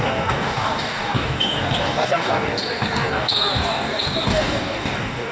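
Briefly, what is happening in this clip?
Basketball bouncing on a gym court floor during play, with short high sneaker squeaks scattered throughout and players' voices in a large indoor gym.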